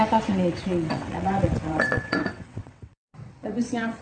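A woman talking while cookware clinks under her voice, with a short ringing clink about two seconds in. The sound drops out briefly near the end.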